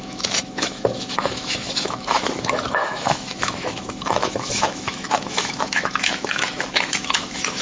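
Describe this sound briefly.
Close-miked eating of spicy braised beef bone marrow: wet chewing, smacking and slurping as the marrow is sucked out of the bones, with many short sharp clicks.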